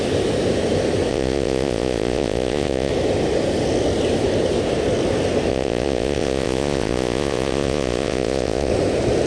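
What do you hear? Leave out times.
Steady low rushing roar of water pouring over a dam spillway.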